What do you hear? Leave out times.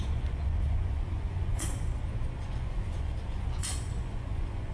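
Amplified dry plant materials, among them a bundle of dried stalks, being rubbed, flicked and handled, giving dense crackling clicks through loudspeakers.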